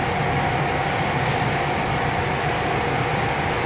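Steady machinery hum with a thin, even whine above it, machine-shop machinery running without change.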